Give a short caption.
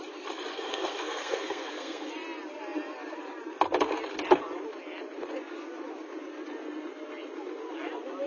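People talking over a steady background hum.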